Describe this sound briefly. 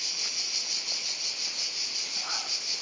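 Dense chorus of insects.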